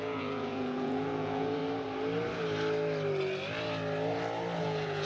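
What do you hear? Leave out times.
V8 jet sprint boat engine running at high revs through a twisting course, its pitch dipping sharply several times as it eases off for the turns and climbing again.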